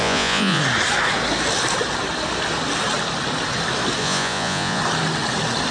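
Floodwater rushing past in a steady, noisy wash, with a short falling tone just under a second in.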